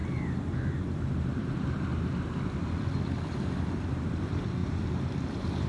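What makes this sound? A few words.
rumble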